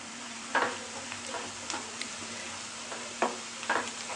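Chopped onions and spices frying in oil in a nonstick kadai with a steady sizzle, while a spatula scrapes and stirs through them in several short strokes.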